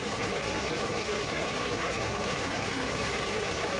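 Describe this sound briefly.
Sonalika DI 750 tractor's diesel engine running steadily while the tractor is driven across a field.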